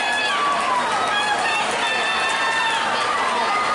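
Spectators shouting and cheering swimmers on during a race, a string of high-pitched, long held calls, some sliding down in pitch as they end, over a steady din of crowd noise.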